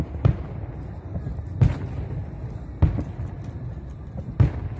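Aerial firework shells bursting: about five sharp booms at irregular intervals of roughly half a second to a second and a half, over a steady low background rumble.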